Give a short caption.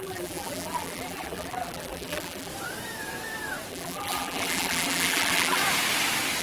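A man-made geyser's water jet spouting from a rock formation.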